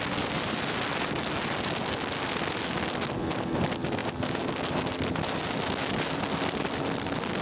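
Wind buffeting the microphone of a motorcycle at cruising speed, with the motorcycle's engine running steadily underneath.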